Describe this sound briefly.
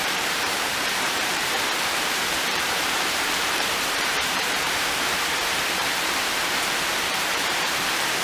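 Heavy rain falling steadily, a dense even hiss with no single drops standing out.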